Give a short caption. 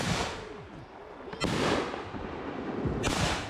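Aerial fireworks going off.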